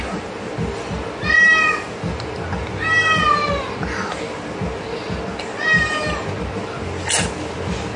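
A cat meowing three times, faint and high-pitched, each meow arching and falling in pitch.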